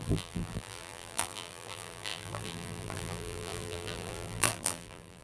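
Front frame (bezel) of a 55-inch LCD TV being prised off by hand: a loud rumble of handling at the start, then scattered clicks and clacks, the loudest pair about four and a half seconds in.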